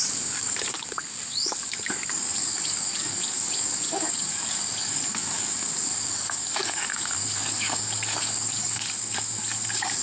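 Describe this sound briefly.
Insects droning steadily at a high pitch, with short rising chirps now and then. Occasional splashes and clicks come from fish moving in a plastic bucket of water.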